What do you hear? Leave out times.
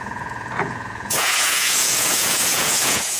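Wet toothbrush bristles scrubbing rapidly back and forth over the edges of a plastic miniature, wearing the paint off to make a weathering effect.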